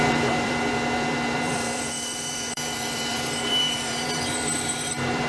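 Rikon 10-326 band saw running with its dust-collection vacuum, its blade cutting through a 2x4 for about three and a half seconds in the middle with a hissing rasp over the steady hum of the motors.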